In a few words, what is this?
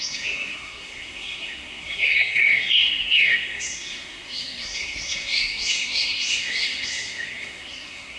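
bird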